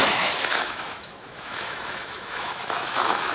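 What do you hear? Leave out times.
A sheet of canvas-pad paper being handled, rustling and crinkling in several bursts, with a few sharp taps and clicks.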